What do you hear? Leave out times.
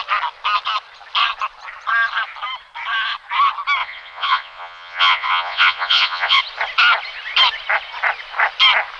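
Many geese calling from a flock: a dense run of short, overlapping honks.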